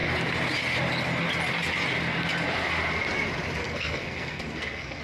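A steady low engine hum that fades out about three seconds in, with a few light knocks.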